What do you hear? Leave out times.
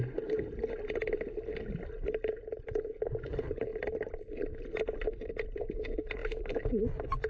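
Underwater sound picked up by a submerged camera: a muffled low rumble with a steady hum and many scattered small clicks and knocks, from a diver moving along a rocky riverbed.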